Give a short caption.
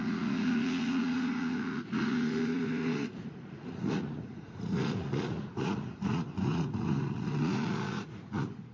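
Supercharged mud-truck engine running hard and loud.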